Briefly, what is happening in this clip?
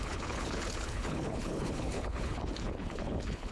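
Wind buffeting a helmet or chest camera's microphone on a fast mountain-bike descent, with a Giant Reign mountain bike's tyres on a dirt trail and the bike rattling and clicking over bumps.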